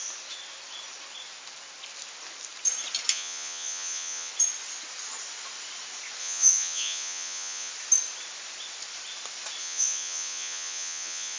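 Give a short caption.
Outdoor ambience with birds chirping.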